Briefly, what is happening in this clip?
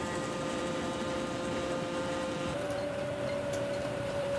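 Grimme potato harvesting and sorting machinery running: conveyors and rollers carrying potatoes, with a steady machine hum whose pitch changes abruptly several times.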